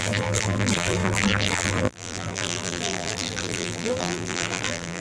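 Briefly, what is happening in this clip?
Squirts of milk from hand-milking a cow hitting milk in a steel bucket, coming in a quick regular rhythm.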